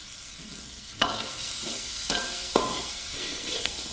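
Vegetables sizzling in a metal wok while a steel spoon stirs and scrapes the pan. Three ringing clanks of spoon on metal come from about a second in.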